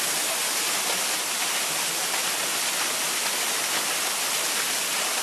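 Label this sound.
waterfall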